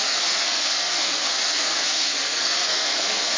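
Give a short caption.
Twin-engine turboprop's engines running close by as the plane taxis: a loud, steady turbine whine over the drone of the propellers.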